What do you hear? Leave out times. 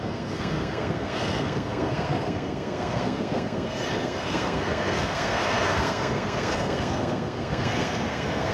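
Jet engines of an Airbus A330-200 (Rolls-Royce Trent 700 turbofans) running at taxi power as the airliner taxis past, a steady jet rumble with a whine on top.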